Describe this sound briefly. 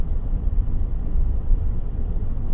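Car driving along a paved road, heard from inside the car: a steady low rumble of engine and tyre noise.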